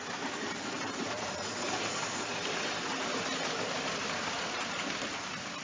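Märklin HO model train running along the track: a steady running noise of wheels and motor, a little brighter around the middle as the coaches pass close by.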